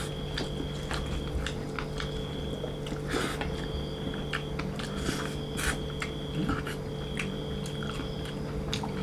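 Close-up eating sounds: chewing and biting chicken with rice eaten by hand, made of many short wet mouth clicks and smacks. Underneath are a steady low hum and an on-off high-pitched whine.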